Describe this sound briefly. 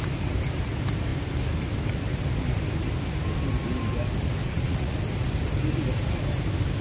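Insects droning steadily at a high pitch over a low steady rumble.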